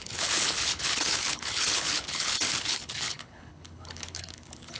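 A cat pawing and scraping at a crumpled paper food mat around its plate, making repeated crinkling and rustling for about three seconds before it quiets. The sound comes from caching: the cat is trying to cover its leftover food after eating.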